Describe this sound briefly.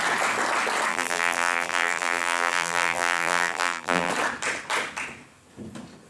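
Audience applauding steadily.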